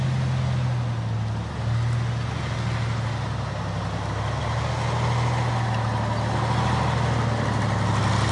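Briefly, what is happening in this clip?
T-34/85 tank's V12 diesel engine running as the tank drives on a dirt track, with its steel tracks clattering.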